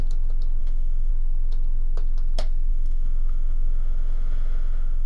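Light, scattered clicks of a computer mouse and keyboard, about a dozen in the first three seconds, over a steady low electrical hum.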